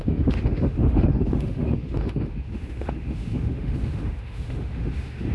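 Wind buffeting a phone's microphone, a heavy uneven low rumble that does not let up.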